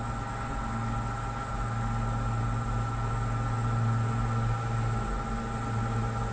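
Steady low electrical hum with hiss and faint high whining tones, unchanging throughout: the background noise of the recording setup.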